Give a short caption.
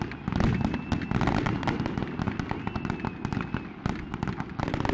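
Fireworks finale.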